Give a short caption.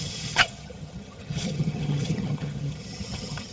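Scuba diver breathing through a regulator underwater.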